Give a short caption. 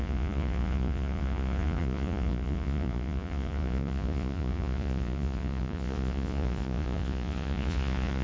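Heritage main-line diesel locomotives running close by.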